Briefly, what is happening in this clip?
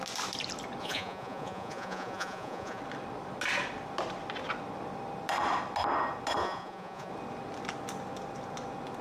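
Eggs being cracked on the rim of a ceramic bowl: scattered sharp taps and shell cracks, a few at a time.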